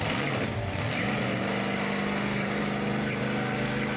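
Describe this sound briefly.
Engine of a tube-chassis off-road buggy on giant tyres, running under throttle as it turns on dirt.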